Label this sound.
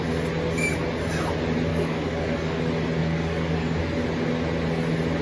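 puppy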